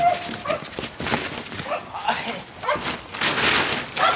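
Belgian Malinois whining in short high calls, several times, while gripping and tussling with its handler, with scuffling and rustling on a plastic tarp about three and a half seconds in.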